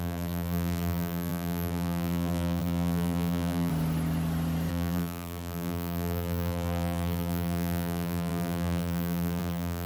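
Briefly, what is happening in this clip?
International truck's diesel engine heard from inside the cab, pulling steadily under load.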